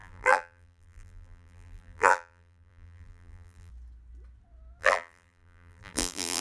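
A large husky-type dog gives three short, sharp barks, roughly two to three seconds apart. Near the end comes about a second of loud rustling noise.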